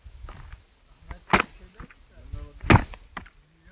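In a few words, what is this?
knocks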